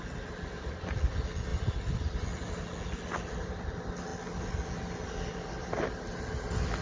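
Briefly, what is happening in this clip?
Yale GLP050 forklift's propane-fuelled engine running steadily while the forks come down the mast.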